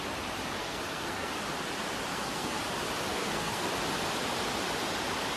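Small waves washing onto a sandy beach: a steady, even rush of surf.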